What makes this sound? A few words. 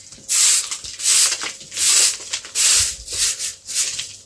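broom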